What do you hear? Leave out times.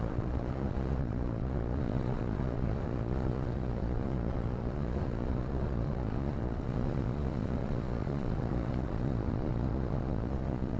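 2010 Suzuki GSX-R 750's inline four-cylinder engine running at a steady throttle through an Akrapovic exhaust as the bike rides along, its note holding even with no revving. Wind noise on the microphone.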